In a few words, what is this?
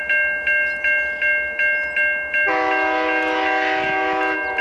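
crossing bell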